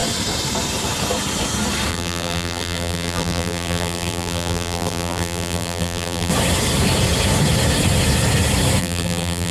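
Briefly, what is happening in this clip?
Steam-hauled passenger train passing close by.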